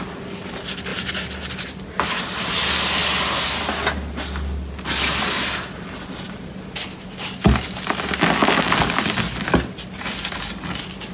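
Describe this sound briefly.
Hands crumbling a block of pink-dyed gym chalk and raking through loose chalk powder in a plastic bucket.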